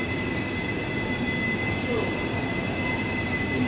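Steady supermarket room noise: a broad hum with a steady high-pitched whine running through it.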